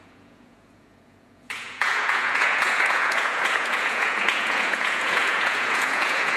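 A small audience breaking into applause about one and a half seconds in, after a quiet pause, then clapping steadily.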